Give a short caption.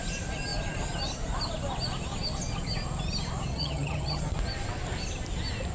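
Birds calling outdoors.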